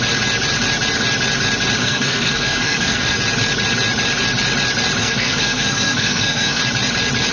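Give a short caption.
Laser engraver running while raster-engraving a photo into wood: a steady machine whirr of its fans and fast-sweeping gantry, with a constant high whine over it.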